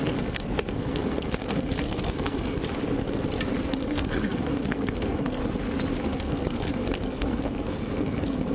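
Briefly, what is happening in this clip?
Steady riding noise of a mountain bike heard from a camera mounted on the bike or rider: a constant rushing of wind on the microphone and tyres rolling.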